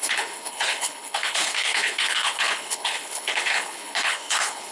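Typing on a computer keyboard: scattered keystrokes, a quick run of them in the middle, and a last sharp keystroke near the end.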